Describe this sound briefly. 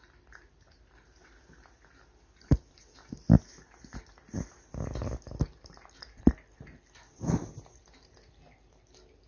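A tabby cat drinking water from a plastic bowl.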